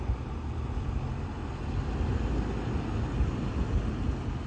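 2010 Land Rover LR4 driving, a low, uneven rumble of engine and running gear.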